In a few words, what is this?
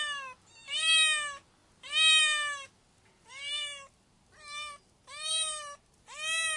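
cat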